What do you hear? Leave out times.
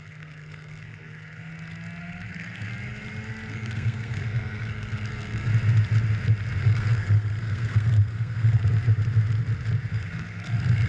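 Snowmobile engine pulling away under throttle.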